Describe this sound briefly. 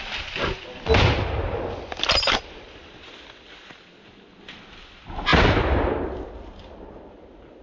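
Hunting rifle shots.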